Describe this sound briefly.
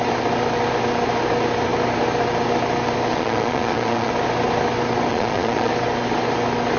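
A steady machine hum that holds one unchanging pitch throughout, with no starts, stops or changes.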